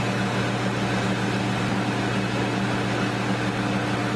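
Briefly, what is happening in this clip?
Tor-M2 air-defence missile vehicle running, a steady mechanical hum at a constant low pitch with higher overtones.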